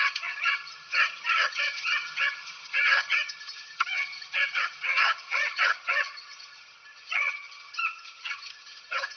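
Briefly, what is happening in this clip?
A pack of beagles baying on a rabbit's scent trail.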